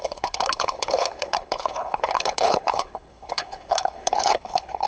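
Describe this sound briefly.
Thin aluminium beer can being cut and torn with the back of a knife, its sides crinkling and crackling in quick irregular bursts as they are bent and peeled open.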